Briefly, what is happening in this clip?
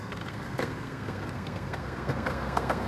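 Skateboard wheels rolling on rough asphalt: a steady rumble.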